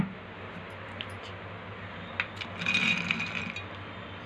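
Soaked black-eyed peas being scooped by hand out of a steel bowl and dropped into a mixer jar. A sharp knock comes just after the start, a few scattered clicks follow, and the beans clatter into the jar about three seconds in.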